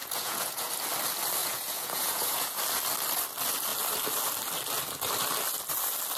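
Plastic packaging, a poly mailer bag and a clear plastic bag, crinkling as it is handled and opened, with sharper crackles every so often.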